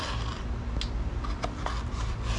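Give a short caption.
Jungle King knife's hollow-ground blade cutting a raw potato: irregular bunches of short scraping strokes, over a steady low rumble.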